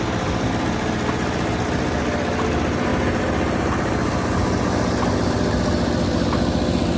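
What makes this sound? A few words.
tractor engine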